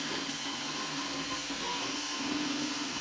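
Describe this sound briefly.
3D printer running mid-print: a steady mechanical whir with a low motor tone that swells and fades as the print head moves over the black plastic gears.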